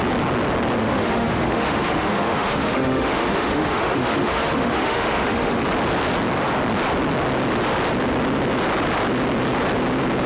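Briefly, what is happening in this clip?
Steady rushing airflow noise on the onboard microphone of an FPV model plane gliding with its motor off.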